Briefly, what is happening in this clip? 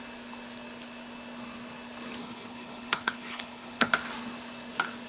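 Plastic stirring paddle clicking and knocking against a plastic fermenting bucket while blueberry must is stirred.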